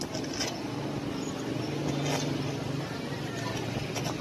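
A few faint metallic clicks and taps as bolts are set by hand into a motorcycle engine's crankcase, the loudest about halfway through, over a low steady hum.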